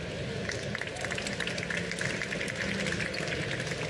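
Light audience applause: a patter of many hand claps that starts about half a second in and thins out near the end.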